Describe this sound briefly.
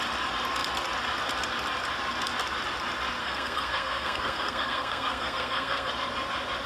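Model train running on the layout: a model Y6b steam locomotive and its passenger cars roll past with a steady rattle of wheels and motor on the track, plus fine clicks over the rail joints.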